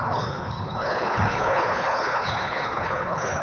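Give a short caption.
Basketball game sounds in a large, echoing gym: a ball bouncing on the hardwood, many short high-pitched squeaks of sneakers, and shouts from players and the sideline.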